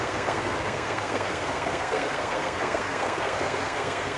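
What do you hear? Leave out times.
Shallow trout stream rushing and splashing over rocks in a riffle, a steady, even burble of running water.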